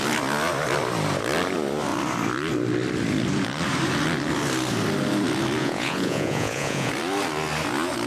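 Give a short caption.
Several motocross bikes racing, their engines revving up and down over one another in constant changes of pitch.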